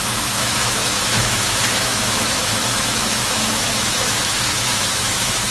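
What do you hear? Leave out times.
Chopped sarmaşık shoots frying in hot oil in a pan: a steady sizzle.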